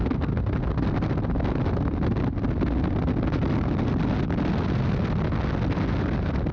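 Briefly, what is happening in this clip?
Caterham Super 7 sports car driving at speed on a track, its engine running under load, heard from the open cockpit with heavy wind buffeting on the microphone.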